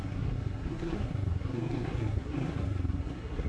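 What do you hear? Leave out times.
Kawasaki Ninja 650R's parallel-twin engine running as the bike is ridden slowly, its note rising and falling several times with the throttle.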